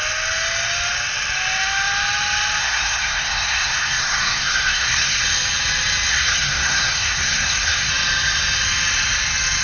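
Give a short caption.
Zipline trolley's pulley wheels whirring along the steel cable.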